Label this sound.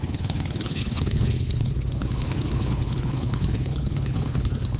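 motorcycle engine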